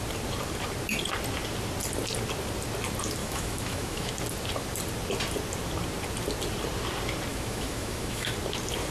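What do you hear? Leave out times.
A person chewing soft macaroni and cheese with the mouth close to the microphone.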